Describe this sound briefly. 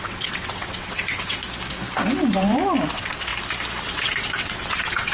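Cornstarch-coated beef strips deep-frying in hot oil in a wok: a steady sizzle dense with small crackling pops.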